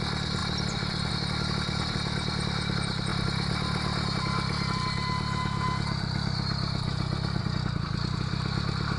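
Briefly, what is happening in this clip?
The 80cc two-stroke engine of a motorized bicycle runs under the rider.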